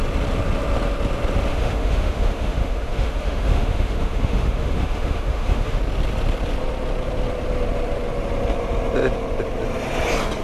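Motorcycle engine running at a steady cruise, with heavy low wind rumble on the microphone; the engine note eases down a little over the stretch. A short, sharper sound comes near the end.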